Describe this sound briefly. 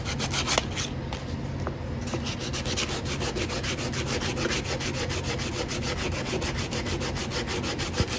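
Hand-sanding a carved mahogany knife handle with a folded piece of sandpaper.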